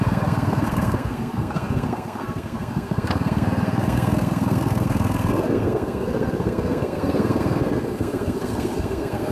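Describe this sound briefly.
Motorcycle engine running as it rides along a rough dirt track, its note swelling and easing several times with the throttle, over a rushing noise of wind and road.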